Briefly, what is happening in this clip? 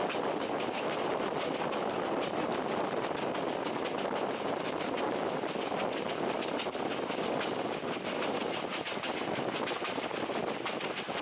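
Steady rumble and clatter of a PeruRail train's wheels running on the rails, heard from on board the moving train.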